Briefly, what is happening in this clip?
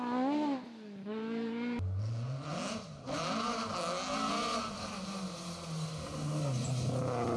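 Rally cars on tarmac stages, engines revving hard and changing gear as they pass, in a run of short clips cut together; the first is a Mk2 Ford Escort. The pitch climbs and drops again and again.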